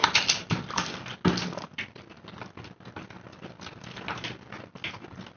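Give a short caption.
Eating sounds of khichdi and papad eaten by hand: irregular crisp crunching and crackling of papad being broken and chewed, mixed with soft squelching of the rice and lentils.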